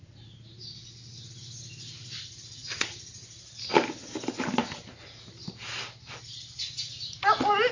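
Handling noise of a plastic tub and its snap-on lid: a few sharp knocks and clatter about two and a half to four and a half seconds in. Faint birds chirp in the background.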